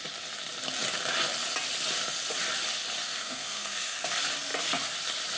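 Chunks of boiled cow heart frying in oil in a stainless steel pot, sizzling steadily while a wooden spoon stirs and scrapes them around: the meat is being browned.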